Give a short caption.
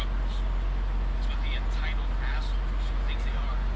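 Steady low rumble of idling diesel trucks.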